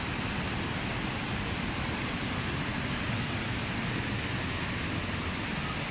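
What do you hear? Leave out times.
Steady rush of water over a small waterfall and the rocky cascades of a mountain stream.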